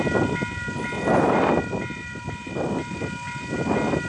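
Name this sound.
crossing bell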